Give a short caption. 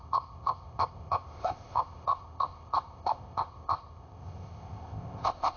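Homemade squirrel call sounding an imitation of a squirrel's barking.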